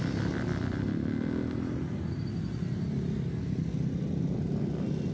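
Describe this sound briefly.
Several motorcycle engines running close by, blipped repeatedly so the pitch climbs and falls back.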